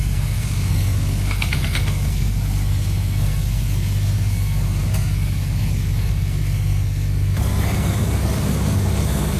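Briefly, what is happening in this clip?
Boat engine running with a steady low drone, heard from aboard the moving boat.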